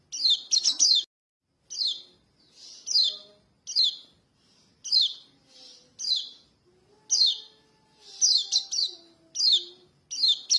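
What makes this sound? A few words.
white-eye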